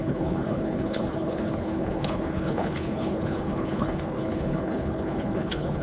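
A person quietly chewing food, with a few faint wet mouth clicks, over a steady hum of several fixed tones.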